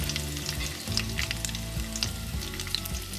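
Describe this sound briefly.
Curry leaves and mustard seeds sizzling in hot oil in a steel pan, with sharp crackling pops and spatters over a steady hiss.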